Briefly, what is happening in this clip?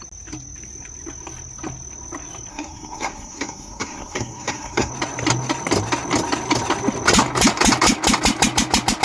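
6 HP Kirloskar diesel water-pump engine being started: a few slow, irregular knocks come closer together.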